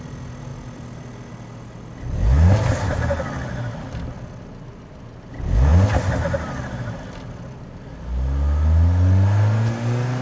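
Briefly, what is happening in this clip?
2018 VW Polo GTI's 2.0 TSI turbocharged four-cylinder engine running on a chassis dynamometer: two quick throttle blips.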